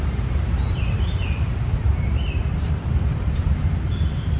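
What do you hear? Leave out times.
Outdoor ambience: a steady low rumble.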